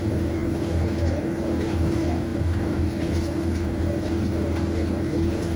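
Komatsu SK820 skid steer's diesel engine running steadily at working speed while its hydraulics spin a VTN rotating screening bucket, sifting soil out of the drum. Faint irregular ticking rides over the steady engine hum.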